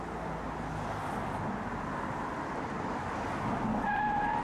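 Car driving by: steady engine and road noise. About four seconds in, a short steady beep is heard, the loudest sound here.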